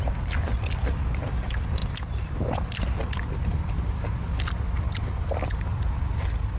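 A person biting and chewing food close to the microphone: irregular sharp clicks and crunches, over a steady low background rumble.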